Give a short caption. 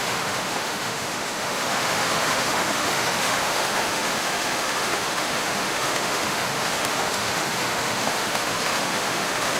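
Steady rain falling and splashing on a wet tiled floor, a dense, even hiss of drops.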